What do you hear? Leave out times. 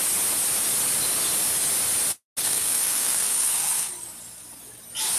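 Angle grinder grinding the steel of a propane tank, a loud, steady, high-pitched grinding noise.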